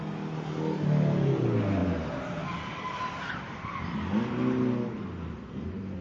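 Sports car engine revving, its pitch dropping and then rising and falling again, with tyres squealing as the car slides and spins on the road.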